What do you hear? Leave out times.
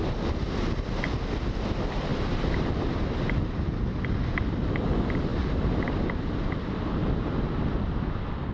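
Steady, loud wind rushing and buffeting over the microphone in flight under a tandem paraglider.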